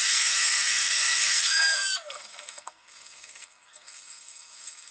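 Shop vacuum running with a steady high hiss and whine, switched off about two seconds in, its motor whine falling as it spins down. Faint scrapes and taps follow.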